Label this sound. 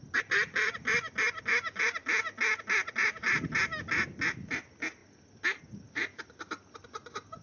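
duck call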